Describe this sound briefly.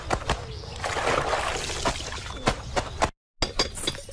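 Wet clothes being scrubbed and slapped by hand in a tub of soapy water.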